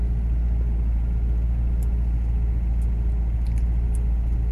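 Maserati GranTurismo's V8 engine idling, a steady low rumble heard inside the cabin, with a few faint high ticks in the second half.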